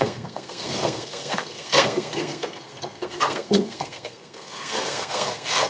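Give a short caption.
Foil-faced bubble insulation crinkling and rustling in irregular bursts as it is handled and pressed onto the bus's metal walls.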